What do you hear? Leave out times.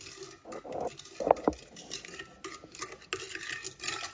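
A silicone spatula stirring warm water, sugar and yeast in a stainless steel KitchenAid mixer bowl: light scraping and clinking against the metal.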